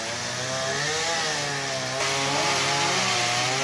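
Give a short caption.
Chainsaw engine running under changing throttle, its pitch rising and falling repeatedly.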